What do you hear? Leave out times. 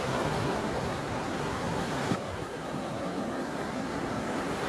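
Waves breaking and washing onto a beach.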